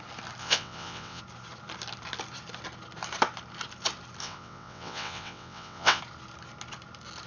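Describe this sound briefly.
A thin cardboard granola-bar box being torn open by hand: its glued end flap is ripped and the paperboard creased, in scattered sharp tears, crackles and clicks.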